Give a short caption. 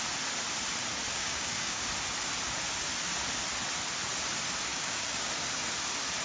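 Waterfall spilling in thin streams down a broad sloping rock face: a steady, unbroken rush of falling and splashing water, mostly a bright hiss with little deep rumble.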